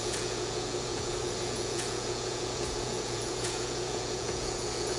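TIG welder humming steadily while tack-welding the stamped-steel receiver seam of a CETME L rifle, with faint ticks about every second and a half.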